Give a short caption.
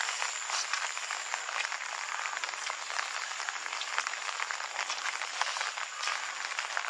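Steady rain falling, an even hiss made of many small drop ticks.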